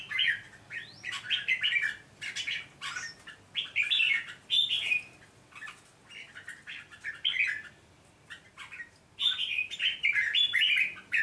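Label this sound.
bulbul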